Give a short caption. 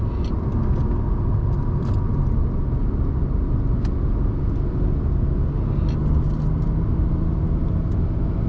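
Inside the cabin of a 2005 Audi A6 2.4 at cruising speed: the V6 petrol engine drones steadily under tyre and road rumble.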